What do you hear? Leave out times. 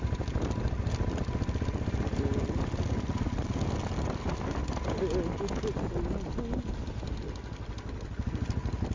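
Motorcycle engine running under way, with a rapid pulsing exhaust beat.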